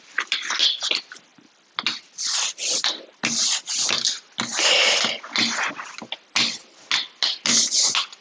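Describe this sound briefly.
Hand ink roller rolling tacky black etching ink over a printing plate and the ink slab, giving a sticky, crackling hiss in short irregular strokes, a sound the printmaker takes as the sign of good ink consistency.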